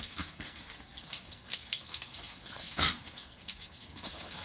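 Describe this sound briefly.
Huskies playing, with whines and yips over rapid clicking and scuffling.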